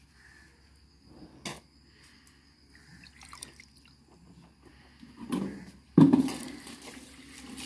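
Water dripping and splashing, with a few light knocks, then water starting to run suddenly and loudly about six seconds in, as from a tap.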